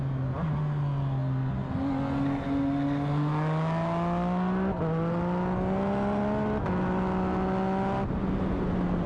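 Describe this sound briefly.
Yamaha MT-09 SP's three-cylinder engine through an Arrow full-system exhaust, run hard, its note repeatedly rising with throttle and dropping at gear changes and on deceleration.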